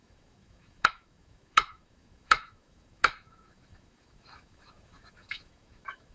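Four sharp knocks evenly spaced about three-quarters of a second apart, followed by a few fainter clicks.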